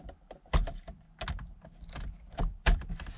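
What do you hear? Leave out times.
Keys jangling on their ring and sharp, irregular metal clicks from a GM ignition lock cylinder as it is turned with the key and worked out of the steering column.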